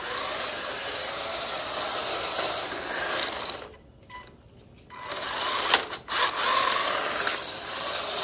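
SG1603 mini RC drift truck driving, its small electric motor and gears whining. The whine eases off for about a second near the middle, then picks up again, with a sharp tick about five and a half seconds in.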